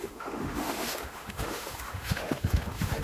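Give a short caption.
Water splashing with the strokes of a kayak paddle as an inflatable kayak moves along, over steady wind noise on the microphone.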